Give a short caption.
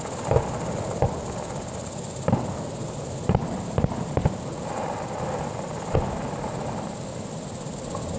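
Distant fireworks bursting at irregular intervals, single bangs and short clusters of reports, heard from about 2 km across a lake. A steady high chirring of insects runs underneath.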